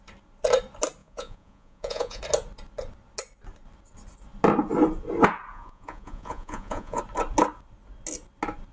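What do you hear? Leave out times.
A screwdriver prying open the metal casing of a Land Rover airbag control module.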